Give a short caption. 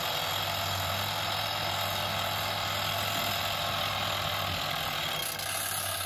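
Soosan JD-800 hydraulic crawler rock drill boring into rock with dust blowing from the hole.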